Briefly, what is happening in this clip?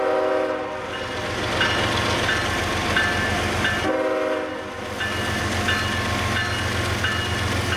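Freight train's diesel locomotives approaching with a low engine rumble that grows louder, sounding the air horn.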